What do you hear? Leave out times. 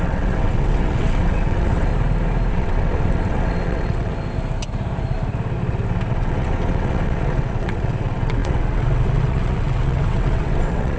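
Car running with steady engine and road noise, a continuous low rumble with no sharp events.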